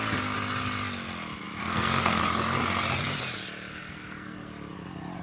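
Petrol brush cutter with a nylon line head running at speed, the line whipping through grass in several hissing sweeps. A little before the four-second mark the engine is throttled back and drops to a lower, quieter idle.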